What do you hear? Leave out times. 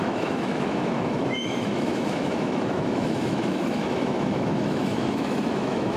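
Passenger train passing at speed.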